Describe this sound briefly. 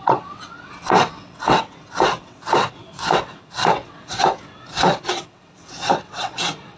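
Cleaver chopping fresh ginger on a wooden cutting board.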